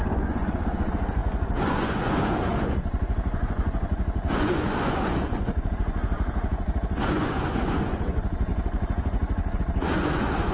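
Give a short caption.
Motorcycle engine running while under way.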